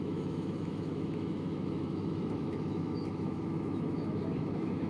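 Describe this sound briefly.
Steady drone of a turboprop airliner engine running on the apron, with a constant hum and no change in pitch.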